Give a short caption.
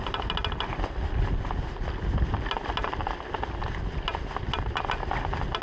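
Wind buffeting the microphone as a Trek 4500 mountain bike rolls fast down a muddy dirt road, with the tyres on the surface and the bike rattling over bumps.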